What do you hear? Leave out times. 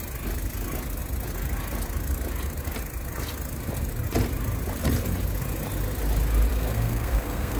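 Outdoor street ambience.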